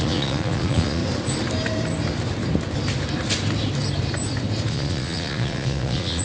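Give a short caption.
Feral rock pigeons pecking seed from a bare palm: faint, scattered quick clicks and taps of beaks on seed, over a low steady hum.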